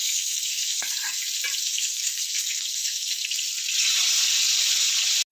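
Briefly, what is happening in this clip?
Fish pieces sizzling steadily in hot mustard oil in a wok, with a few light knocks and scrapes of a metal spatula as the pieces are lifted out.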